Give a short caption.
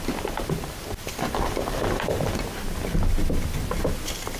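Hands crushing and crumbling soft, powdery charcoal-dusted blocks: irregular crunches and dry crackles with soft thuds.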